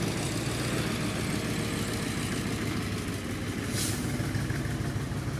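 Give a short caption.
Heavy diesel engine of a loaded dump truck running as it drives over dirt.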